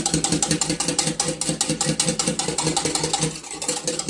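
Wire whisk beating a liquid mix of eggs, melted butter and milk in a glass measuring jug: the wires tick against the glass in a fast, even rhythm of several strokes a second.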